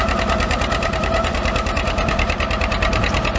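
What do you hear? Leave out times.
John Deere 620's two-cylinder engine running steadily under load while pulling a moldboard plow through sod, a fast, even pulsing exhaust beat.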